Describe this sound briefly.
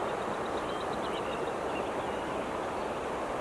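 Steady rushing of a river's flowing water, with a few faint bird chirps over it.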